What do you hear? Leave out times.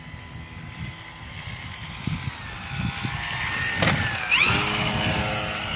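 Electric motor and propeller of a Dynam Albatros radio-controlled model plane flying past.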